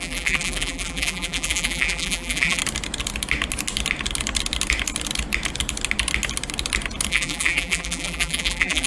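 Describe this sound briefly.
Steady fast typing on a freshly built Klippe T 60% custom mechanical keyboard with factory-lubed JWK switches: an unbroken stream of keystroke clacks, a typing test of the new build.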